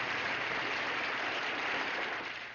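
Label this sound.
audience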